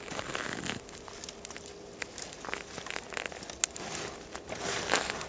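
Freshly lit kindling fire of bark and dry twigs catching, crackling with many sharp snaps over a soft rustling hiss, with a louder rustle about half a second in and again near the end.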